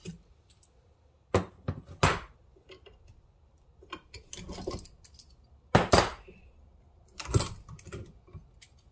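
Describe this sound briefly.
Scattered clicks, taps and scrapes of wooden handle scales, a glue stick and clamps being handled on a workbench as the scales are glued onto the tool's tang.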